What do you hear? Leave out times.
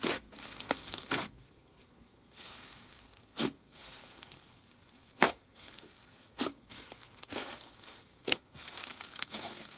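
Thick clay slime being squished and kneaded by hand, giving dense crinkly crackling and sticky tearing.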